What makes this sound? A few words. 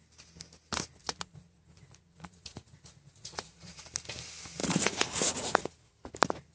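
handling noise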